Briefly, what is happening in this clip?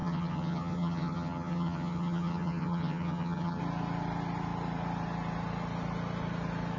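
Small engine running steadily at a constant speed, driving a floating fish-feed pellet extruder while it turns out pellets.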